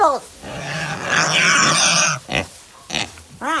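Pig making a long, rough, noisy sound with a low rumble, its snout right against the phone, starting about a second in and lasting over a second. A person laughs at the start and again near the end.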